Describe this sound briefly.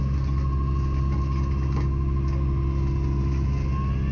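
Hydraulic brush-mulching head on a Takeuchi TB240 mini excavator, a RUT Mfg 42-inch Brush Eliminator, spinning with a steady high whine over the machine's engine and chewing through brush and wood with crackling and splintering.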